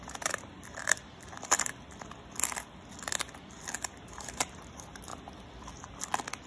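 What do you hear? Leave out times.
Husky chewing crunchy food.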